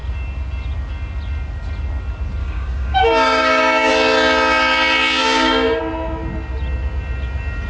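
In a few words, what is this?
train horn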